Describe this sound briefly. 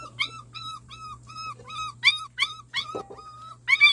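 One-month-old Jindo-cross puppy whimpering and yelping after a combination-vaccine injection.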